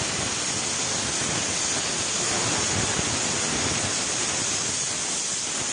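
Aluminium stovetop pressure cooker on a gas burner venting steam through its whistle weight: a loud, steady hiss. This shows that pressure has built up inside the cooker.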